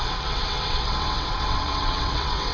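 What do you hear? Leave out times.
Small brushed electric motor from a 1960s palm massager running steadily while fine wire is fed into it and chewed up in its fan.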